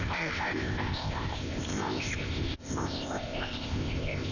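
Rural outdoor background: faint voices and calls that may be ducks or other fowl, clearest in the first second or so, over a steady high hiss. The sound drops out briefly a little over halfway through.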